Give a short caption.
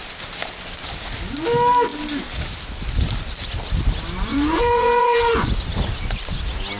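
Cattle mooing.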